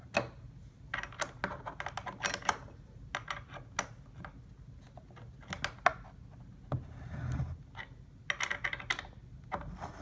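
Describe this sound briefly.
Screws being driven with a hand screwdriver into a bed frame's height-adjustment fittings: irregular clicks and scrapes of the screwdriver and hardware, with a few sharper knocks, as the screws are tightened to close the gap.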